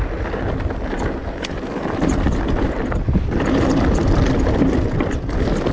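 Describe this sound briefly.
Mountain bike rolling along a trail: tyres on dirt and stones, with frequent short knocks and rattles from the bike, under wind noise on the microphone.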